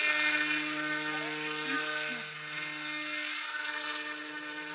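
Electric motor and propeller of an RC F-18 foam jet model whining steadily in flight, with a wide rushing hiss, loudest about a second in as the plane passes close.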